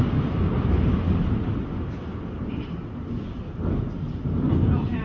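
A loud crack of thunder that breaks in suddenly and rolls on as a low rumble, swelling again about three and a half and four and a half seconds in before easing off.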